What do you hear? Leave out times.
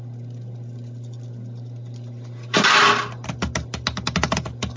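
Spice shakers rattling as seasoning rub is shaken onto a pork butt.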